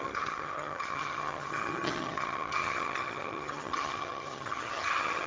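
A table tennis rally played with sandpaper-faced bats: the ball clicking off bat and table back and forth at about two hits a second.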